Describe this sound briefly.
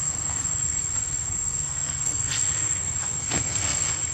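Steady, high-pitched drone of insects in the forest, one unbroken tone, over a constant low rumble.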